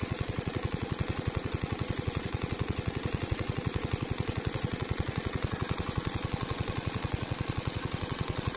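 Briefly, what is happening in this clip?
Small single-cylinder diesel engine running steadily with a rapid, even beat as it drives an irrigation water pump, over the rush and splash of water gushing from the pump's discharge pipe.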